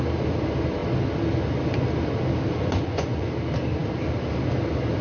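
Steady low hum of running kitchen machinery, with two sharp knocks close together about three seconds in.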